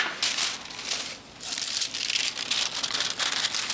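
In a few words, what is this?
paper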